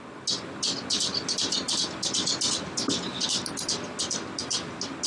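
A fast, irregular run of faint, short high-pitched chirps lasting about five seconds, with two sharper clicks, one about two and a half seconds in and one near the end, like mouse clicks.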